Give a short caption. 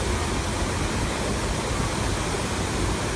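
Lincoln Center's Revson Fountain jets spraying: a steady, even rush of falling and splashing water.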